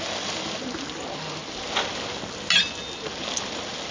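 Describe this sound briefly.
Hotteok frying in oil on a flat-top griddle, a steady sizzle, with about half a dozen sharp metallic clacks of the steel hotteok press and other metal tools against the griddle.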